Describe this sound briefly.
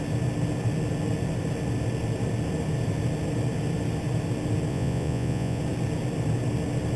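Case IH Magnum 305 tractor's diesel engine running steadily under load, heard from inside its cab as a loud, even drone with a steady hum and a faint high whine.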